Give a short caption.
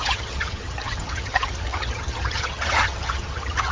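Water sounds: irregular short splashes and trickling over a steady low rumble.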